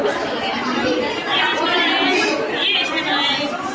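Chatter of several people talking at once in a hall, with overlapping voices and a few higher-pitched voices standing out near the middle.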